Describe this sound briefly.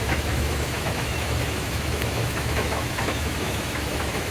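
Steady rain falling on leaves and a wooden deck.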